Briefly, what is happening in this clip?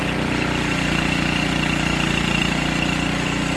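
Portable bandsaw sawmill's small gasoline engine running steadily while the band blade cuts along a log.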